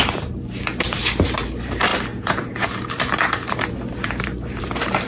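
A sheet of paper being folded in thirds and creased by hands in disposable gloves: irregular soft crinkles and rustles of paper, with light rubbing of the gloves on it.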